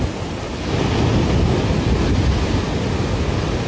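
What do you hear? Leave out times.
Rough surf: waves breaking and foaming water washing over a rocky shore in a continuous rush.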